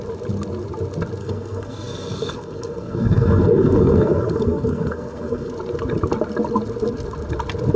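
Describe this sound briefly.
Scuba regulator breathing heard underwater.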